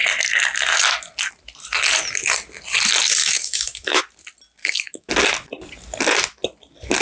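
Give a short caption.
Close-miked mouth eating sounds.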